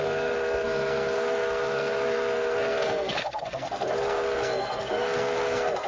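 Steam locomotive whistle sounding a chord of several tones: one long blast that ends about three seconds in, then three short blasts, over the rhythmic chuffing and clatter of a moving train.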